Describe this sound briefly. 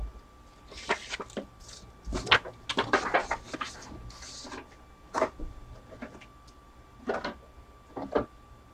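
Scattered small clicks, taps and short rustles at irregular intervals, with a faint steady high-pitched hum underneath.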